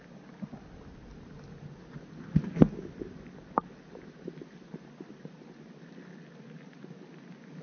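Muffled underwater sound picked up through a submerged action camera's waterproof housing: a low rumbling hiss with a few sharp knocks, the loudest pair about two and a half to three seconds in and another near four seconds.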